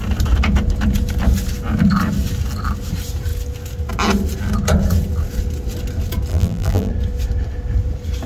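Scattered clicks and knocks of hands loosening the FASS fuel filter, with a light patter of diesel running out as the fuel system's pressure bleeds off.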